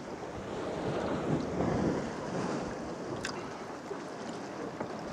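Sea water sloshing and splashing around a sea kayak as it is paddled across a choppy bay, with wind buffeting the microphone. The splashing swells twice, and there is one sharp click about three seconds in.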